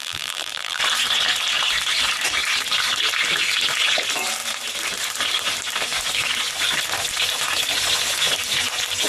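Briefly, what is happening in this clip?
Shallots, garlic and red chillies sizzling steadily as they fry in hot oil in a metal wok.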